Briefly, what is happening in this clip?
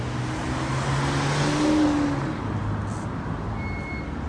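A car passes by on the street.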